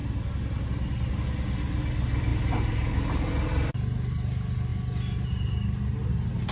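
Petrol dispenser's pump motor humming steadily while fuel is pumped into a motorcycle tank, with a brief dropout about three and a half seconds in.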